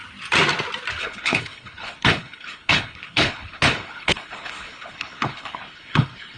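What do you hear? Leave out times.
Machete chopping bamboo.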